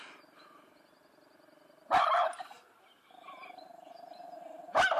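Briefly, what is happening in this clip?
Small terrier barking at a snowman in sharp bursts.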